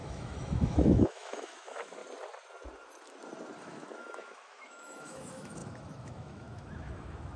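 Footsteps on wet gravel as a phone is carried walking, with wind rumbling on the microphone, loudest just before a second in.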